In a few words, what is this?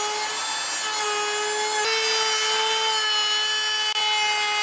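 router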